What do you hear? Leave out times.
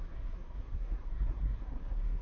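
A steady low rumble with a faint hiss above it and no clear events.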